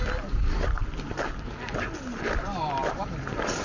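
Footsteps on a gravel path, a series of short crunches about every half second, with faint chatter from other people walking nearby.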